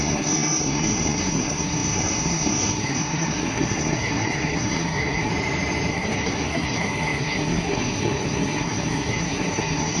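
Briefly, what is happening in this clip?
Volvo A40D articulated dump truck's diesel engine held at high revs while its dump body is hydraulically tipped.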